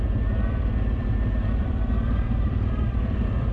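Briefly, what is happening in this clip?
CFMoto X8 ATV's V-twin engine running steadily, its pitch wavering slightly up and down.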